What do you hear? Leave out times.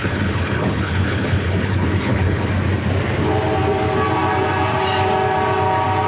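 Amtrak diesel locomotives hauling a Superliner passenger train past a grade crossing, engines working under load with steady rumble and wheel clatter. The horn sounds the grade-crossing pattern.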